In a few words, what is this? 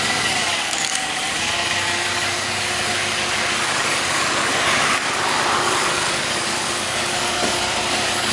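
car engine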